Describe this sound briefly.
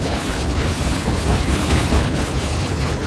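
Union Pacific freight train of autorack cars rolling past.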